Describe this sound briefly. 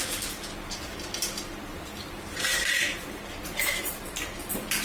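Light clatter and rustling of a meal being handled at a table: plastic plates, paper fry cartons and wrappers.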